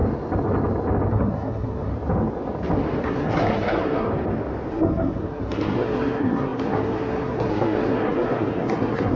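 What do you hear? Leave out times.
Fireworks salute shells fired from salute launcher vehicles, many booms following so closely that they merge into one continuous thunder-like rumble, with sharper cracks here and there.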